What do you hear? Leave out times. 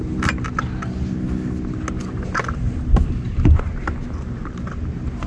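Wiring and plastic connectors being handled and pushed into an e-bike's frame battery compartment: irregular clicks, rattles and scrapes.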